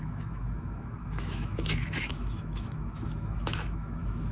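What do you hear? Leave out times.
Hands handling product packaging: scattered clicks and taps with a few short sliding scrapes of cardboard and plastic, as from opening boxes and peeling wrapping.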